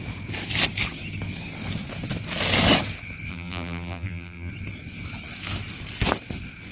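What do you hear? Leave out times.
Night crickets trilling steadily in fast pulses.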